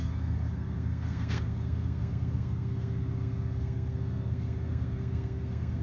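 A steady low hum with a faint higher tone joining about halfway through, and a couple of faint clicks.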